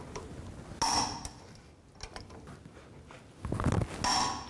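Torque wrench clicking over twice, about three seconds apart, as the brake caliper bracket bolts reach 221 foot-pounds; each click is sharp and metallic with a short ring. A brief clatter of metal comes just before the second click.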